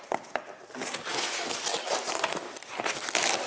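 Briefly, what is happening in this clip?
Old aircraft covering fabric being peeled and torn off a wooden biplane wing, where it was glued on with Poly-Fiber adhesive, in repeated irregular rips and crackles.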